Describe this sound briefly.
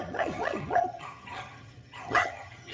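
Puppies barking and yapping in play as they tussle.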